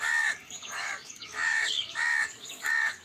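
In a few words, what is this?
crow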